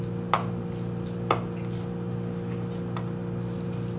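Hands squeezing and rolling a ball of sticky chocolate-oat dough, giving sharp wet clicks: three louder ones in the first second and a half, then two faint ones, over a steady low hum.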